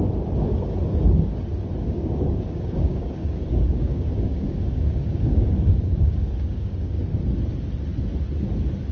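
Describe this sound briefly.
Thunder during a heavy thunderstorm.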